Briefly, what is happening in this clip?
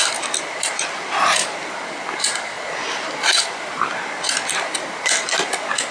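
Metal Y-peeler scraping strips off a raw carrot: about a dozen short, crisp scrapes at uneven intervals.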